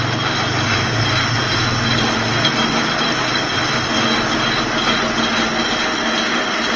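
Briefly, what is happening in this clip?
Geared-head metal lathe running, its gearbox giving a steady whine of several fixed tones over a rushing mechanical noise.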